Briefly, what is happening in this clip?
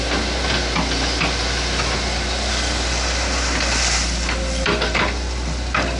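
Hitachi ZX110MF crawler excavator's diesel engine running steadily as the machine travels on its tracks.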